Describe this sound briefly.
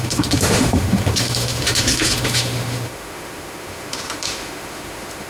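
A cat's claws scrabbling and a plastic spiral spring toy skittering on a rug and vinyl floor, a fast run of small clicks and scratches.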